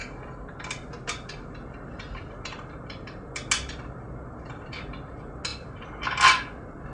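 Tuning bolt being unscrewed from a doumbek: a scattering of small, irregular clicks, with a short, louder scrape near the end.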